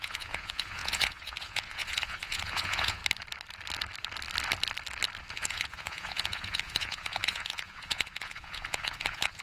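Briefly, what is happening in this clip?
Heavy rain pelting the camera on a moving motorcycle, a dense steady crackle of drop impacts over a low rumble of wind and motorcycle.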